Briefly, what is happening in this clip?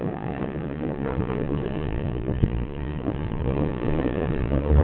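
Radio-controlled short-course truck driving fast on grass, its motor running and tyres churning the turf. The sound changes abruptly several times.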